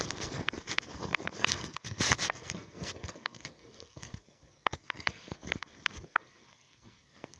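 Fingers tapping on a phone's touchscreen while typing a chat message, a string of short, sharp, irregular taps, with rustling handling noise over the first three seconds or so.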